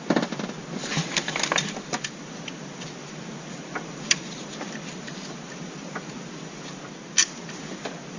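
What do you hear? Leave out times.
Hand tools on metal car parts.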